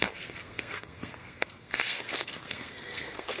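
Footsteps of someone walking, heard as a scattered run of light, irregular taps.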